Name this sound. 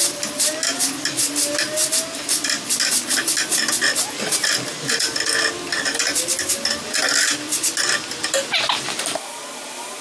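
clicking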